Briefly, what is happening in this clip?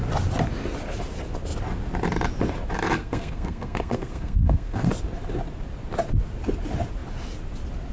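Fingers handling and prying at the flaps of a small cardboard box: scattered scrapes and clicks of fingers and fingernails on cardboard.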